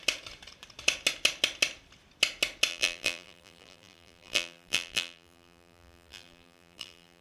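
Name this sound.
paintball marker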